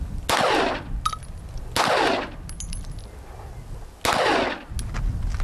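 Three handgun shots, about one and a half to two seconds apart, each followed by a short echo.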